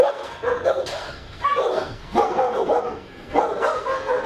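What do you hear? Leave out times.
Several shelter dogs in kennel runs barking at once, a continuous din of overlapping barks with hardly a pause.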